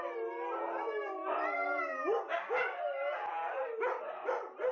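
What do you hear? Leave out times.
A group of Siberian huskies howling together in chorus, with several wavering howls overlapping at once and short barks and yips scattered among them.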